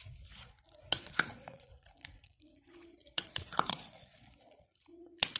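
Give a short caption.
A spoon stirring chunks of fruit through a thick cream-and-yogurt dressing in a bowl.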